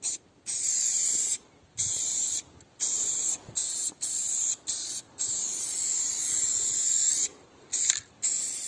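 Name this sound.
spray paint can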